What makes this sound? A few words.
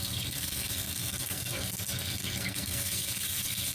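frying egg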